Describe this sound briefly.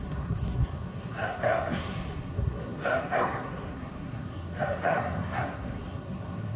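A dog barking repeatedly.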